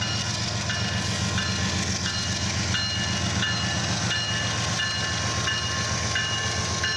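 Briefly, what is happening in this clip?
Railroad crossing bell ringing steadily as a Union Pacific diesel freight train approaches, its locomotives growing louder.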